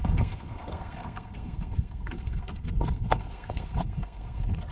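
Small waves lapping and splashing against the legs of a fishing ladder standing in a lake, with scattered small splashes and wind rumbling on the microphone.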